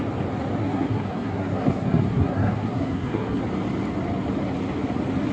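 Steady low diesel engine rumble around a cargo wharf, with wind buffeting the microphone and two brief thumps, one just after the start and one about one and a half seconds in.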